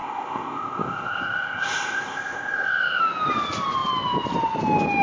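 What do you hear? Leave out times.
Emergency vehicle siren on a slow wail: each cycle sweeps up quickly.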